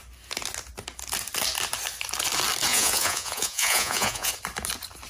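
A foil trading card pack wrapper torn open and crinkled by hand: dense crinkling and tearing, loudest about two and a half to four seconds in.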